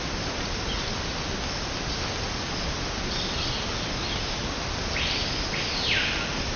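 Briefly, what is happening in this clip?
Loud steady hiss from a trail camera's microphone, with forest birds calling faintly through it.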